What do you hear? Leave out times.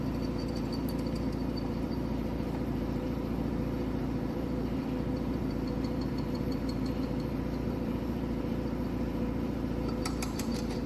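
CMA Rapid Drill RD-32 CN CNC drilling machine running: a steady mechanical hum.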